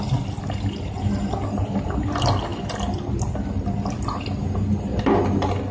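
A thin stream of strained crab-claw extract trickling steadily into a pot of crab curry. Near the end, a few sharp knocks as a ladle hits the pot and starts stirring.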